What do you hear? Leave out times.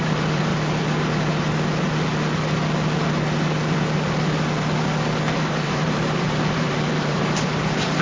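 Air conditioner fan running with a steady hum and even rushing noise.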